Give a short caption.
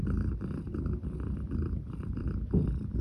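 Mother cat purring steadily.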